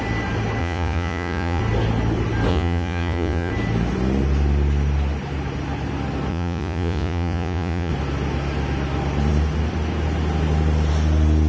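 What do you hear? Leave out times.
Rubber-tyred gantry crane's engine and hoist machinery running steadily and loudly.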